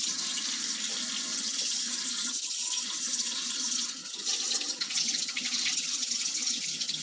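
Kitchen faucet running a steady stream of hot water over a bottle of honey, to warm the honey so it will pour out. The stream runs a little louder from about four seconds in.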